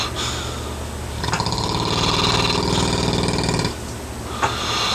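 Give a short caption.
Heavy snoring from a sleeper.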